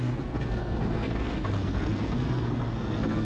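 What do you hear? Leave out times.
Lambretta two-stroke racing scooter engine running hard at racing speed, heard on board. Its pitch steps up and down repeatedly through the gears.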